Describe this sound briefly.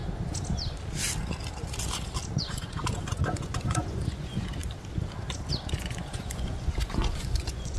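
Wood campfire crackling.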